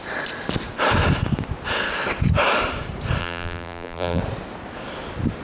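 A hiker breathing hard while walking, with about five loud breaths roughly a second and a half apart. Short thumps of footsteps on rock come between them.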